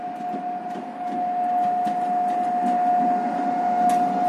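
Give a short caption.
Siemens ER20CF diesel-electric locomotive passing on its own. Its sound swells as it draws level and fades as it moves away, with a steady high-pitched whine throughout and a run of sharp clicks while it is close.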